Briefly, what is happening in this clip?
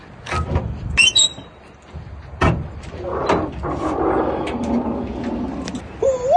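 Metal clunks and a drawn-out rustling scrape as a car's hood is released and lifted open.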